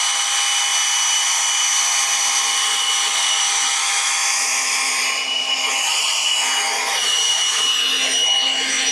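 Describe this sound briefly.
DEWALT FLEXVOLT 60V MAX cordless leaf blower running steadily at full speed: a high electric fan whine over a rush of air.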